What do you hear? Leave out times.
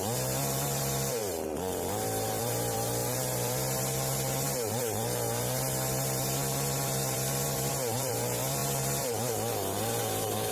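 Small New Paxton chainsaw cutting into the trunk of a jengkol tree during felling. The engine runs at high revs.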